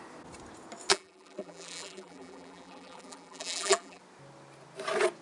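A pencil scratching short lines across a pine board against a steel rule and square: three brief scratchy strokes, the last two the loudest. About a second in there is one sharp click.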